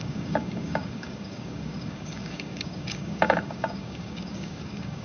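A table knife clinking and scraping against a ceramic plate while butter is spread onto grilled T-bone steaks: a few light clicks about half a second in and a sharper ringing clink about three and a half seconds in, over a steady low background noise.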